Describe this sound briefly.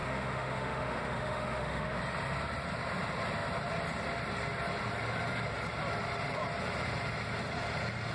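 A boat's twin outboard motors running at low throttle as the boat turns in place under joystick control, with propeller wash churning.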